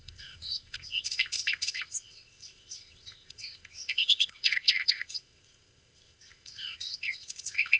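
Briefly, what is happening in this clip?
Common nightingale singing: varied phrases of quick repeated notes, drawn-out whistles and a buzzy rattle, with short pauses between phrases.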